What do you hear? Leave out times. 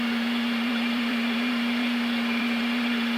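A steady low hum holding one pitch, over faint hiss.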